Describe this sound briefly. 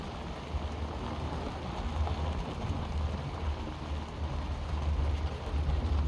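1986 Subaru Brat's flat-four engine running at low speed on a gravel road, a steady low rumble with the patter of tyres on gravel.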